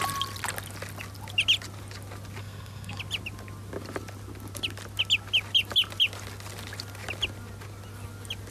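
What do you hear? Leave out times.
Muscovy ducklings peeping, short high peeps in quick runs throughout. A few louder splashes and knocks break in.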